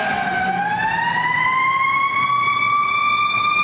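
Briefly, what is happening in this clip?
Fire engine siren: its pitch dips.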